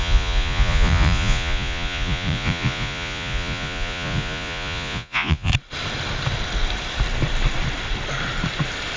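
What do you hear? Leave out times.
Fast river whitewater rushing steadily beside the rocks below a dam, with low rumble and bumps of handling on the camera.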